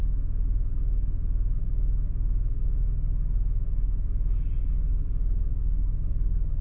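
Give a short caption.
Low, steady traffic rumble heard from inside a car's cabin while stopped in traffic.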